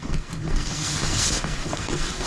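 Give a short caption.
Miniature horses' hooves shuffling and stamping on packed dirt as the ponies mill around, impatient for their feed, with scattered knocks and rustling close by.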